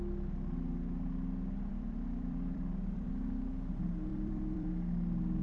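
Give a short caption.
Steady drone of a Cessna light aircraft's engine and propeller heard in cabin, with an even low throb.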